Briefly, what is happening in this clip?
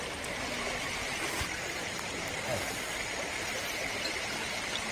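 Steady rushing outdoor background noise, with a few faint clicks.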